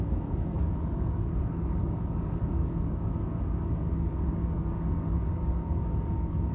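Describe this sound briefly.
Airbus A350's Rolls-Royce Trent XWB engines heard from inside the cabin, spooling up to takeoff thrust.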